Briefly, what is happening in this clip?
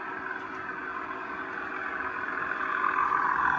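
Model railway with DCC sound: a steady locomotive hum.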